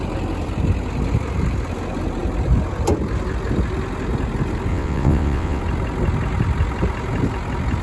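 Ford 7.3 Powerstroke V8 turbo-diesel idling steadily, warmed up, with a couple of sharp clicks about two and a half and four and a half seconds in.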